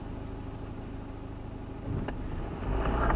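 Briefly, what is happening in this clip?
Car at a standstill with a faint, steady low engine hum.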